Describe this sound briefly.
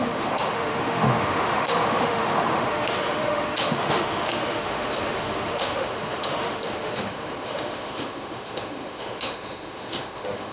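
Someone eating steamed momos: chewing and wet mouth sounds with a dozen or so sharp clicks and smacks scattered through.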